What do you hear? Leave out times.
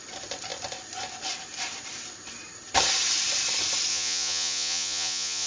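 Puff pastry frying in a mix of butter and oil in a frying pan, a faint sizzle with small crackles.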